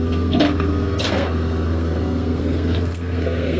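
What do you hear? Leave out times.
An engine running steadily, a constant low drone, with scattered sharp clicks and knocks from tools and parts being handled.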